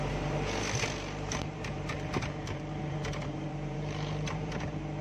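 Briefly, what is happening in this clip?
Cold petrol engine idling, heard close at its exhaust pipe: a steady low hum.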